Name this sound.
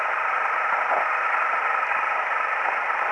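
motorcycle engine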